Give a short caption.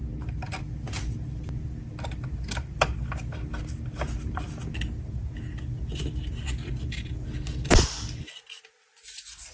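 Small clicks, taps and scrapes of the plastic and metal parts of a die-cast model car being handled and pried apart with tweezers, with a few sharper knocks over a low steady hum.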